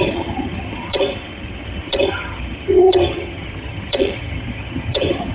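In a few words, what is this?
clock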